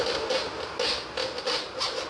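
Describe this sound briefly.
Gloved hands rubbing and scraping at a small piece of glass.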